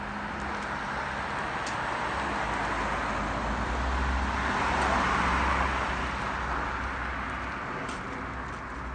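A car passing on the street, its tyre and engine noise swelling to a peak about halfway through and then fading away.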